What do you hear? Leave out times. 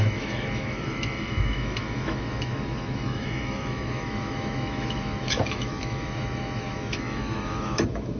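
Electric hair clippers running with a steady buzz.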